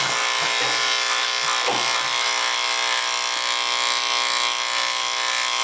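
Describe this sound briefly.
Corded electric dog grooming clippers running steadily, a constant motor buzz, as they shave out matted fur.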